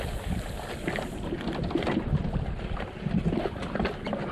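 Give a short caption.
Wind buffeting the microphone on a small fishing boat, with water against the hull and scattered small knocks.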